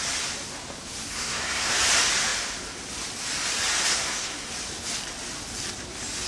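Wind noise, a rushing hiss that swells twice, about one and a half and three and a half seconds in.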